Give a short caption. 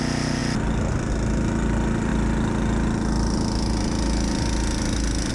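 Two-stage gas snowblower engine running steadily under load while its auger and impeller throw snow.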